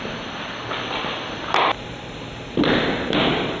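A few sharp thumps: the loudest about two seconds in, then two more in the last second and a half.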